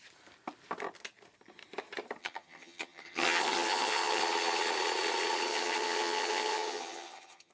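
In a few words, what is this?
power ratchet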